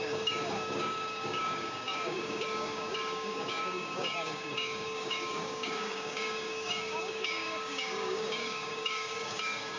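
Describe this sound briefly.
2-8-0 steam locomotive No. 734 blowing off steam: a steady, loud hiss with a held tone underneath it.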